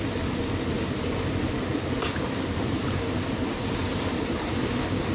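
Steady rumbling noise of a small fishing boat under way, with a few faint clicks.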